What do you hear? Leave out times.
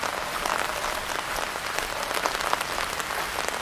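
Steady rain falling: a dense, even hiss of drops with scattered sharper drip ticks.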